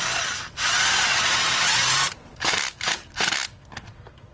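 Cordless power tool's motor spinning a hose clamp tight on the intake coupler. It runs in two longer pulls, then a few short bursts as the clamp seats snug.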